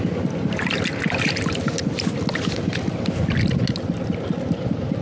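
Hands splashing and swishing in shallow muddy water, with small drips and splashes strongest around a second in. A steady low putter of a small engine runs underneath.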